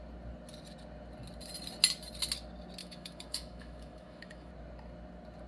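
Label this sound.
measuring spoons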